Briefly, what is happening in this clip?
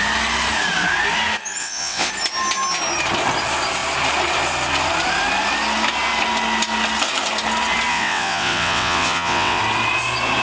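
Peterbilt natural-gas garbage truck working its Amrep automated side-loader arm. The engine revs up and down again and again to drive the hydraulics, with a whine that rises and falls in pitch as the arm grabs, lifts and dumps carts.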